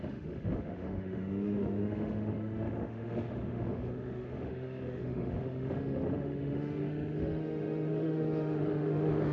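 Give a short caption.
Toyota LandCruiser 80 Series engine working hard as the four-wheel drive climbs a soft sand dune toward the listener.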